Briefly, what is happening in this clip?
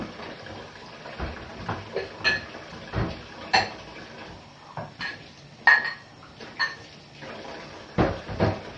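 Dishes and cutlery being washed by hand in a stainless-steel kitchen sink: repeated sharp clinks and clatters with a short metallic ring, over running tap water.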